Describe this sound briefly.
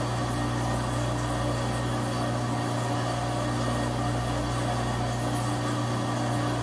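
Steady low hum with a few faint clicks.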